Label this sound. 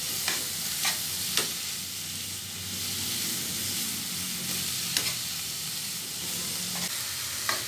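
frying food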